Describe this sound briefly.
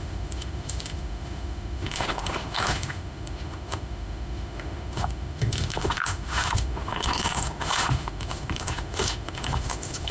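Clear, bead-filled jiggly slime being squeezed and kneaded by hand.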